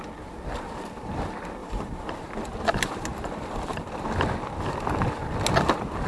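Mountain bike rolling over a rough dirt singletrack, with scattered clicks and rattles as the bike jolts over bumps, against a steady rush of wind on the microphone.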